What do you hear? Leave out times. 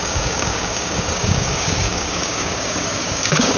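Steady rush of a small waterfall on a stream.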